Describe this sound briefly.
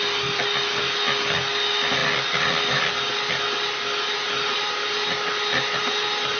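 Electric hand mixer running steadily at one speed, its beaters creaming a thick mix of cream cheese and mashed plantain in a plastic bowl. There is a steady motor whine over uneven low knocking from the beaters working through the mixture.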